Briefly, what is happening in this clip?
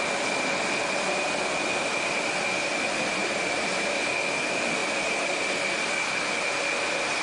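Filling machinery of a 6-litre PET bottle filling line running: a steady, loud, even machine noise.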